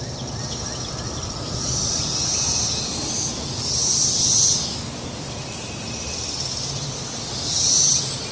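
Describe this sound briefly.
Periodical cicadas (Brood X) calling from the trees.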